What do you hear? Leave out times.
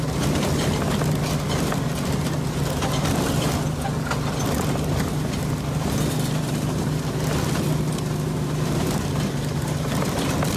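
Ride-on miniature train running along a leaf-strewn track: a steady low engine hum under the clatter and crunch of the wheels on the rails.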